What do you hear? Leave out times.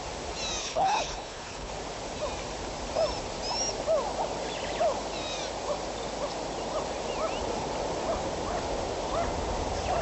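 Birds calling in the bush.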